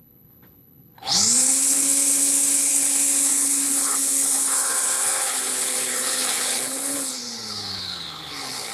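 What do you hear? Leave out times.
Kobalt 40-volt cordless string trimmer starting abruptly, its electric motor and spinning head quickly rising to a steady high whine with a loud whirring hiss.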